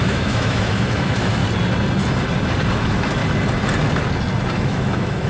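Passenger coaches rolling into a station: a steady rumble of steel wheels on rail, with a few faint clicks about three and four seconds in.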